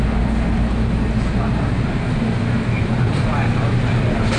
Daren Rd., Yancheng Dist. - soundwalk
Walking on the street, Traffic Sound, Various shops, Convenience Store